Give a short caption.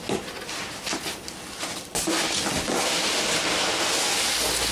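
Foam packing peanuts rustling and squeaking as hands dig through them in a cardboard box, with the cardboard scraping and knocking now and then as a box wedged inside is worked loose.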